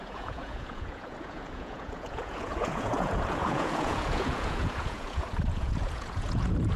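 Small waves washing against rocks at the sea's edge, swelling about two and a half to three and a half seconds in, with wind gusting on the microphone.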